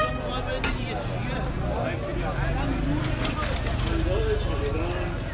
Tehran Province, Tehran, Khordad، Iran - near Grand Bazaar
busy street close to main entrance of Grand Bazaar
19 February 2019, 15:26